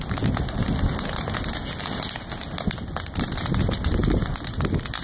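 Dry prairie grass and leaf litter burning: irregular sharp crackles and pops over a low rumble of flames.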